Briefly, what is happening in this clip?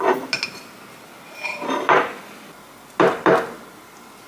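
Kitchen mixing sounds: utensils clinking and scraping against a glass mixing bowl.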